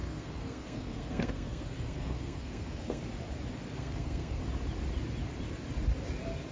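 Steady high-pitched insect chorus over a low rumble, with a sharp click about a second in and a short low thump near the end.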